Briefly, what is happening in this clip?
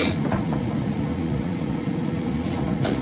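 Kitchen knife trimming Brussels sprouts on a wooden chopping board.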